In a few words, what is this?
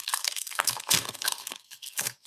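foil wrapper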